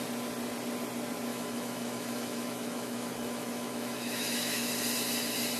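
Steady machine hum with a low, even drone. From about four seconds in, a breathy hiss of a person breathing lasts nearly two seconds.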